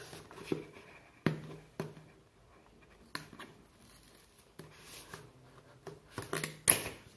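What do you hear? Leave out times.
Cardboard retail box being opened by hand: flaps pulled open and an inner paperboard box slid out and turned over, giving irregular rustling, scraping and sharp taps.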